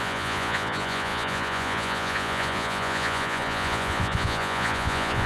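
Steady rain pattering on a window pane, an even hiss with a few separate drips ticking. About four seconds in, low rumbling thumps join it.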